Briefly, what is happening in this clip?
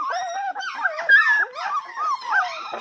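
19-day-old Dalmatian puppies whining and squealing in high, wavering cries.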